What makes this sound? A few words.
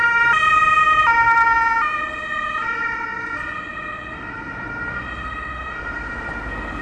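ambulance siren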